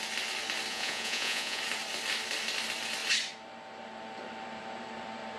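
Electric arc welding on a steel frame joint: the arc's steady crackling hiss runs for several seconds and stops abruptly a little before three and a half seconds in, leaving a steady machine hum.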